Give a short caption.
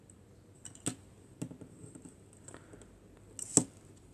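Plastic LEGO pieces clicking and tapping as a hand handles them, pressing a minifigure onto a LEGO picnic bench. A few scattered clicks.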